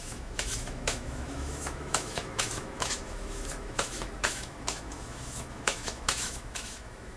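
A deck of African Animal Messages oracle cards being shuffled overhand by hand: faint, irregular soft card slaps and clicks as small packets drop from hand to hand, thinning out near the end.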